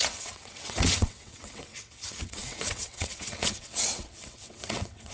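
Paper rustling and handling noises as sketchbook pages are moved, with a sharp knock about a second in.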